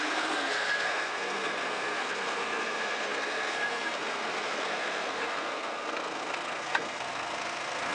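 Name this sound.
backhoe engine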